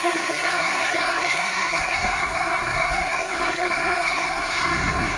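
DJI Mavic Mini's four propellers and motors whining steadily as the drone hovers. The pitch wavers slightly as it holds position. About four and a half seconds in, low gusts of wind rumble on the microphone.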